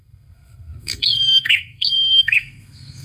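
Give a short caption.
A prenjak, a small tailorbird-like songbird, singing in loud repeated bursts of three or four sharp, high chirps, with a short pause between bursts and a couple of longer gaps.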